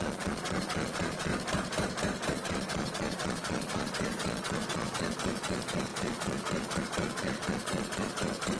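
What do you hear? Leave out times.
1-1/2 HP Field & Brundage throttle-governed single-cylinder gas engine running on its magneto, with a rapid, even train of sharp exhaust beats. It is running faster than the owner wants, not yet slowed down or fine-tuned.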